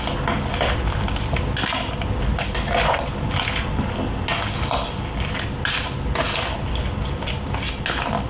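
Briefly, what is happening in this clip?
Cooked crabs and shrimp stirred and turned in a large wok with a wooden spatula. The shells make irregular clacks and crunches as they knock against each other and the pan.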